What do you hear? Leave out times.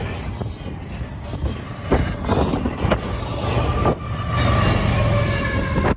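Double-stack intermodal well cars rolling past at close range.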